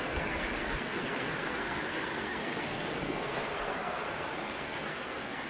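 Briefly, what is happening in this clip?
Steady rush of flowing water, an even hiss with no breaks.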